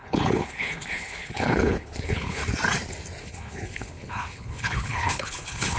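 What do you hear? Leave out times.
Cane Corso dogs play-fighting.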